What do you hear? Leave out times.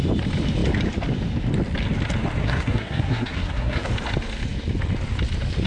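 Wind buffeting a handlebar-mounted action camera's microphone as a mountain bike rolls fast over a dirt and gravel track, with tyre rumble and many small knocks and clicks from the bike jolting over stones.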